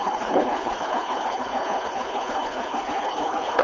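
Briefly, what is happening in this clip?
Hoover front-loading washing machine running an A59 30 °C wash, its motor giving a steady whine, with a few brief knocks.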